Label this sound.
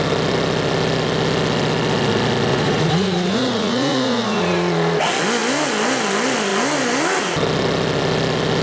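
model engine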